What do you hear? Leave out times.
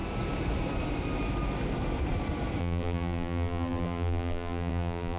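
Chassis dyno rollers and the Mustang's drivetrain spinning down after a full-throttle pull.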